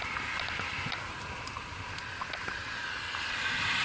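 Horse's hooves striking the asphalt road in irregular sharp clicks, with a car's tyre and engine noise swelling as it comes closer near the end.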